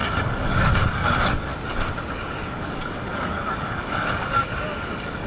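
Steady low rumble of wind on the microphone, with a short louder scuffing burst about half a second in.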